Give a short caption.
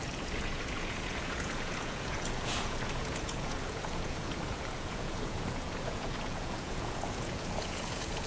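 Beaten eggs frying in hot oil in a frying pan: a steady sizzling hiss with scattered small crackles.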